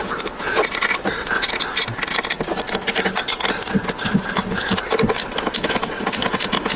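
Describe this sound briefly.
Irregular small clicks, taps and rattles of metal as the lathe's DC motor is handled and worked loose from its mounting plate.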